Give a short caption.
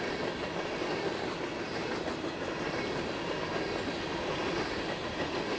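Empty steel coal hopper cars of a long freight train rolling past, their wheels clattering over the rail joints in a steady, regularly repeating rhythm.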